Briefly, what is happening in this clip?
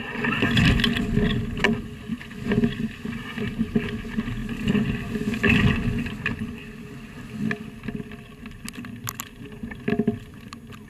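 Water rushing and splashing along the hulls of a Spitfire sailing catamaran moving fast through choppy water, with wind on the microphone.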